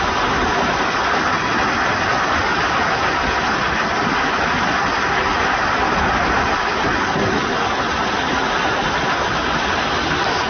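Steady rumble of road traffic and running engines, even throughout with no distinct events.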